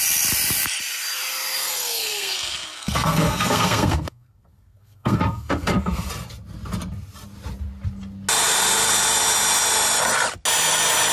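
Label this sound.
power tools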